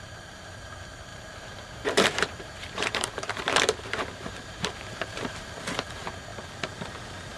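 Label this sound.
stove igniter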